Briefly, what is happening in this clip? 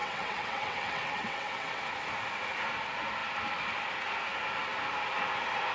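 Model steam locomotives running around the layout track.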